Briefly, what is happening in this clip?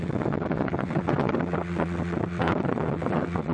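Small boat under way at speed on its outboard motor: a steady engine drone under the rush of water along the hull and heavy wind noise on the microphone.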